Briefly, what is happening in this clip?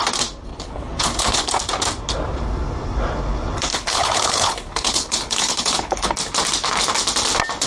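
Airsoft guns firing in long bursts of rapid clicking shots, with a few short lulls.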